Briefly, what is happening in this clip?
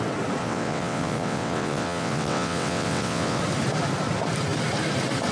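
Steady city street background noise.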